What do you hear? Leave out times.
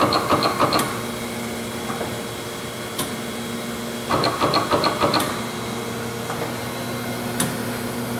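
Chevalier FSG-3A818 hydraulic surface grinder running in auto plunge mode, with a steady hum from the spindle and hydraulic pump. A single click comes at one reversal of the table.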